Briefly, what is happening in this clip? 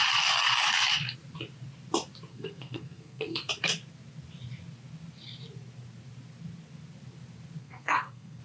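Hand-cranked coffee grinder grinding coffee beans.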